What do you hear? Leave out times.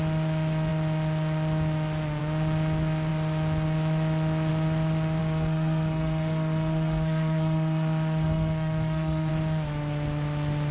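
The motor and propellers of a small remote-controlled aircraft carrying the camera, running with a steady buzzing hum.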